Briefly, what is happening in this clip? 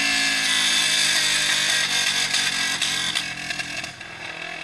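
Honda CB500 motorcycle engine and exhaust under way.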